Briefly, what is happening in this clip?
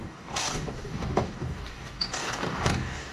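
Irregular metallic clicks and knocks of hand tools and front suspension parts being handled and worked into place while a lowering-spring strut is fitted.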